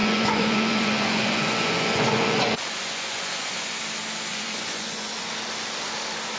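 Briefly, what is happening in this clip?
Woodworking factory machinery running: a steady hiss over a low hum.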